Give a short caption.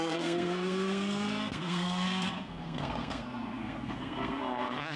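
A Citroën C4 rally car's engine coming through a hairpin.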